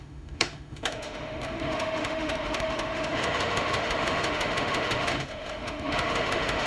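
Juki sewing machine stitching a seam through fabric: a couple of clicks, then the machine runs steadily from about half a second in, with a short pause about two-thirds of the way through before it starts again.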